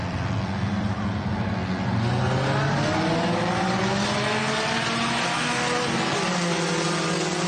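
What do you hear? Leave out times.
Race car engines running at speed on a track, several engine notes gliding up and down in pitch over a steady rush of noise.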